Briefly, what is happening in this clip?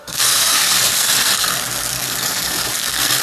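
Kitchen handling sounds of dough being worked in a glass bowl: scattered clicks and scrapes.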